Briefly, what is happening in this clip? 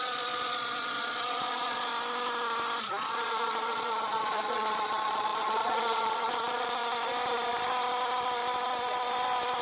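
Nitro RC car engine running at a steady high-pitched idle while its carburettor needle is being tuned.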